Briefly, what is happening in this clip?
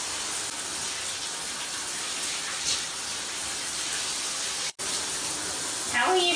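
Water running into a bathtub from a tap or shower, a steady hiss.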